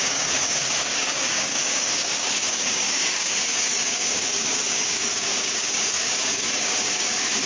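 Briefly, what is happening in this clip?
Steady machinery noise of a running bottled-water filling and conveying line: a continuous, even whir and hiss with no breaks.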